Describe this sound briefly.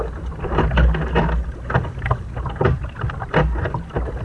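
Kayak paddling at sea: the paddle blades dipping and splashing in irregular strokes, with water sloshing against the hull of a sit-on-top kayak over a low rumble.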